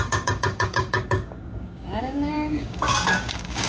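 A measuring cup tapped rapidly against the rim of a stainless steel stand-mixer bowl, about a dozen quick ringing clinks in a second and a half, knocking out the last of the powdered sugar. Plastic bag crinkling follows about three seconds in.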